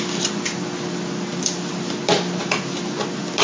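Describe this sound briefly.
Hard clear plastic and cardboard retail packaging of a GoPro camera clicking and crackling as fingers pick and pry at it to open it: about twenty sharp clicks at irregular intervals.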